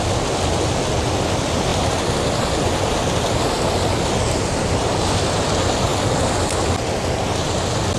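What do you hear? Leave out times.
Steady rushing of creek water pouring over a low concrete weir spillway close by, an even unbroken roar of white water.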